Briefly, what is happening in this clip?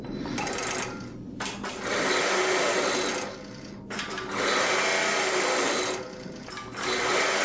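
Hydraulic workholding pump running in bursts as its valves clamp each circuit in turn: two short bursts.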